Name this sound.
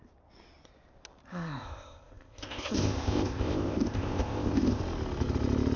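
dirt bike engine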